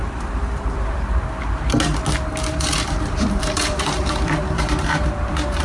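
Irregular sharp clicks and rattles from Airedale Terrier puppies scratching at a wire mesh fence. They start with one loud click about one and a half seconds in and then come a few times a second, over a steady low rumble.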